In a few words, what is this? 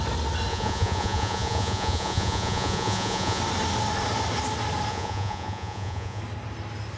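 freight train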